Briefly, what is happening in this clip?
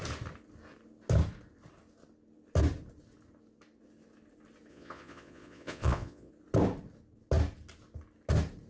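High-heeled platform ankle boots stomping on smashed pumpkin pieces on a wooden floor, crushing the pumpkin.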